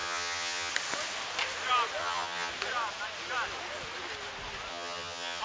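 Short calls and voices of people out on a ski slope, heard over a steady hiss of a board sliding on snow, with a few faint clicks.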